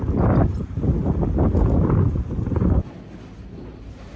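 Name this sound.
wind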